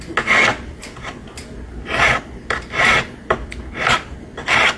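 Flat hand file rasping across a copper ring at a wooden bench pin, in about six separate short strokes, a little under a second apart.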